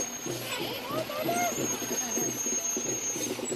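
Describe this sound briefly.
Diesel engine of a fire department aerial ladder truck running as the truck rolls slowly past at close range, with a steady low rumble.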